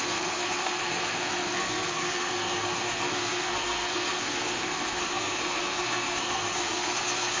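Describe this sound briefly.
Hardinge HLV lathe running with no load, a steady machine whine made of many pitched tones from its 1.5 hp three-phase drive.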